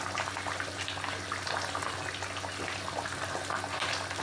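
Thick oxtail and butter bean stew bubbling at a simmer in a stainless steel pot while a plastic spoon stirs it, with scattered small plops and scrapes.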